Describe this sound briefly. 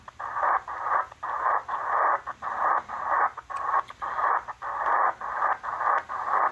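Tecsun PL-330 shortwave receiver in upper sideband mode giving empty-band static through its speaker while being tuned step by step.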